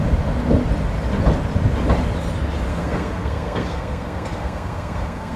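InterCity 125 (HST) train moving away, a low rumble with its wheels clicking over rail joints, fading as it goes.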